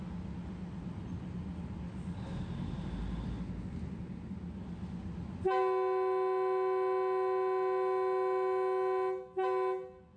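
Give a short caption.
Diesel railcar engine idling with a steady low hum.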